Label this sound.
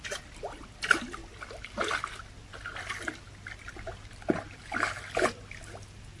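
water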